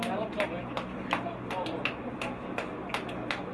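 Hand clapping from a few people in a steady rhythm, about three claps a second, with faint voices underneath.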